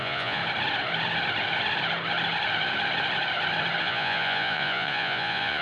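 Small press-top electric mini chopper running steadily at full speed, its blades grinding raw chicken into mince. The motor starts suddenly as the top is pressed down and holds an even, loud whir.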